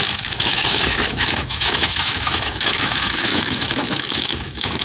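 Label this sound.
paper wrapping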